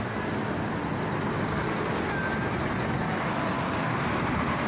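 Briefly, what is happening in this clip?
Steady rushing outdoor background noise that grows slightly louder.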